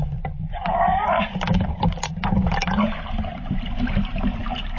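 Seawater sloshing, splashing and gurgling around an action camera held half-submerged at the waterline, with many small sharp splash clicks, as a freediver surfaces. A brief wavering pitched sound comes through about a second in.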